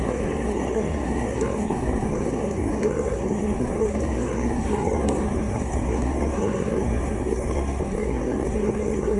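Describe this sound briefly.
Compact orchard tractor's engine running steadily under load as it pulls a star-type under-tree hoe through the soil.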